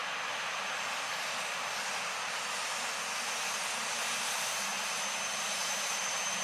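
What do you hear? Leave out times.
A train running.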